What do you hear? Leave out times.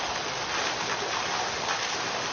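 A pond fountain's vertical water jet falling back onto the pond surface, making a steady, even splashing hiss.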